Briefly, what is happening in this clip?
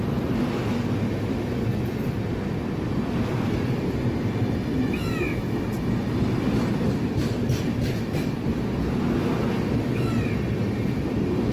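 Shatabdi Express passenger train, hauled by a WAP-5 electric locomotive, running through at speed. A steady rumble of wheels on rail.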